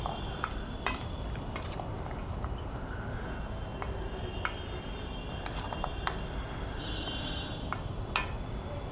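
Metal spoon stirring a wet mix of chopped vegetables and peas in a stainless steel bowl, with irregular clinks and scrapes as the spoon hits the bowl's side.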